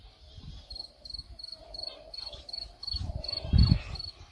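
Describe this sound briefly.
Cory's shearwaters calling at night, their wavering, repeated wailing calls rising and falling.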